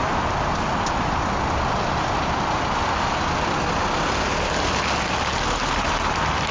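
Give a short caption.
Steady, unbroken road traffic noise across a car park, with no distinct events standing out.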